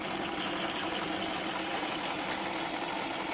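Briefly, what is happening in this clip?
A homemade model V8 engine driven by electromagnetic coils, running steadily with a fast mechanical clatter from its coils, contact rollers and moving parts.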